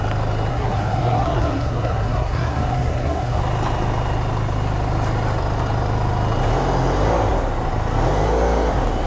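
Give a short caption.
Benelli TRK 502's parallel-twin engine running steadily at low revs, with road and wind noise.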